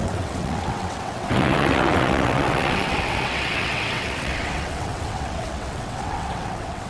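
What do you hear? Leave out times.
Heavy rain falling steadily.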